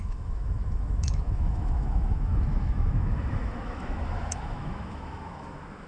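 A motor vehicle passing on a road, its noise swelling and fading over a few seconds over a steady low rumble, with a few sharp clicks.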